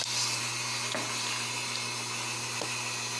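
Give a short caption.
A steady low hum.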